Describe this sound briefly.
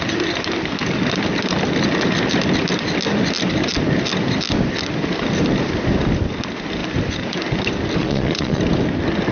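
Carrera Hellcat mountain bike being ridden over uneven ground: a steady rumble of tyres with frequent sharp rattles and clicks from the bike.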